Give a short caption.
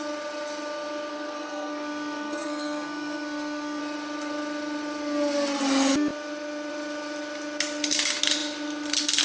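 Hydraulic press pump running with a steady hum.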